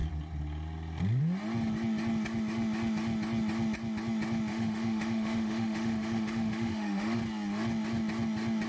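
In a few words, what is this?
car engine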